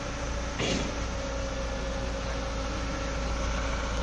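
Hyundai crawler excavator's engine running steadily under load as it climbs onto a flatbed truck, with a single loud knock about a second in.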